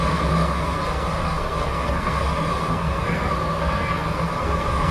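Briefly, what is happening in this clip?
Riding noise from a Gotway MSP electric unicycle at speed.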